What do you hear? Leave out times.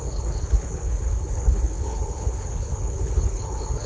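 Outdoor evening ambience: a steady high-pitched insect drone over a low wind rumble on the microphone.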